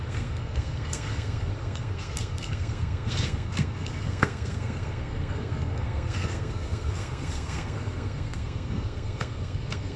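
A cardboard shipping box being worked open by hand: scattered crackles, scrapes and taps of cardboard and packing tape, with a few sharper clicks near the end.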